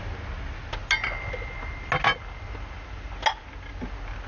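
Dishes clinking as ceramic bowls, a spoon and chopsticks are gathered into a plastic washbasin. About a second in there is a light clink whose ringing note lasts a couple of seconds. Two sharp knocks follow just after two seconds, and one more comes about a second later.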